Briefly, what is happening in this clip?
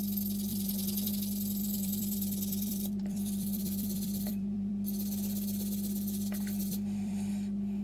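A steady low electrical hum.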